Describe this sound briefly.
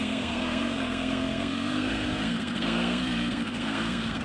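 Motorcycle engine heard from the rider's position, revving up and easing off again and again while under way, with wind rushing over the microphone.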